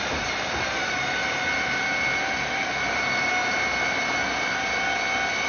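Battery-powered electric overhead bunk in a motorhome lowering on its drive motor: a steady motor hum with a high, even whine.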